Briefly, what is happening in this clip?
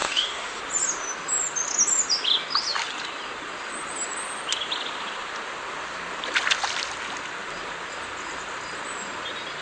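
Steady rush of river water.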